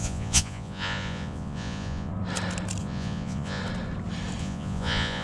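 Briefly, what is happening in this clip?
Rustling of dry grass and clothing while long-nosed pliers work a wobbler's hooks out of a zander's mouth.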